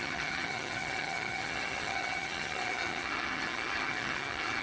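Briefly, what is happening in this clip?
Electric countertop blender running at full speed, its blade churning boiled tomatoes into puree.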